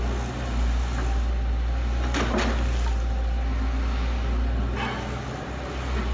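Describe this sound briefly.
Kobelco crawler excavator's diesel engine running, its low rumble rising and falling as the hydraulics load up while it digs, lifts and swings its bucket, with a few sharp knocks along the way.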